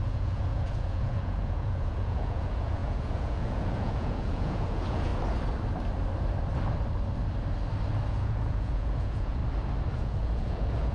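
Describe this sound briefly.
Car on the move: a steady low engine and road rumble.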